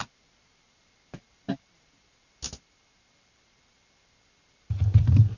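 A few scattered soft clicks and knocks, then one short, low, rumbling thump near the end, such as something being handled or set down close to a microphone. Dead silence falls between them.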